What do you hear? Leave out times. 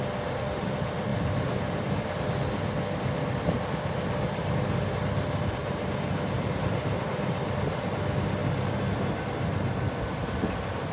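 Scania P420 hooklift truck's diesel engine running with its hydraulic pump driving the hook arm back and out.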